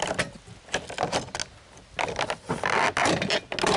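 Vinyl siding panel being pried and unsnapped with a pry bar, the plastic clicking and snapping as it is worked loose. About two seconds in it gives a longer scraping rattle as the piece slides free.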